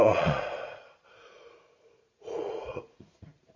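A man retching and gagging without throwing up from the burn of a ghost pepper. A loud, strained heave starts about a tenth of a second in and lasts about a second, a weaker one comes about two and a half seconds in, and a short noisy breath near the end.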